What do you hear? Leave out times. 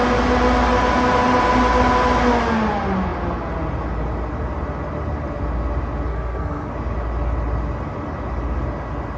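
Goldshell CK-Lite crypto miner's cooling fans running at full start-up speed with a steady whine.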